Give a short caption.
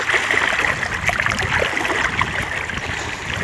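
Shallow water sloshing and splashing around a person's legs as he wades steadily through it, a continuous uneven wash of small splashes.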